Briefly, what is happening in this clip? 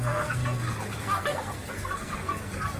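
A large flock of broiler chickens, 18 to 40 days old, clucking and cheeping all at once in a steady chatter of many short overlapping calls.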